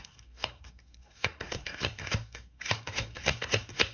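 Tarot deck shuffled by hand, the cards snapping together in short clicks: a few scattered at first, then a quick run of about five a second near the end.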